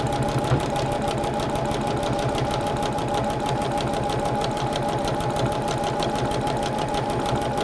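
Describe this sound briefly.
Juki computerised sewing machine stitching a seam at a steady, fast speed.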